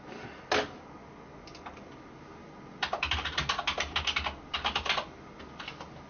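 Typing on a computer keyboard: a quick run of keystrokes lasting about two seconds, with a single sharp click about half a second in and another near the end.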